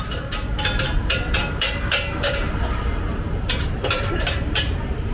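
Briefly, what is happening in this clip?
Quick, irregular metallic clinks and taps of utensils and dishes at a street-food stall, some with a short ring, over a steady low rumble of traffic.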